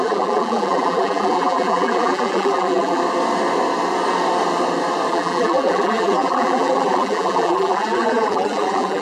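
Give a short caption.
DJI Phantom 3 Professional quadcopter hovering, its propellers giving a steady hum, mixed with the chatter of a crowd.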